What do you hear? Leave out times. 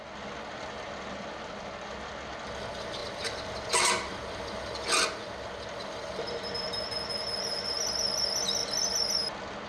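Milling machine spindle starting up and running steadily.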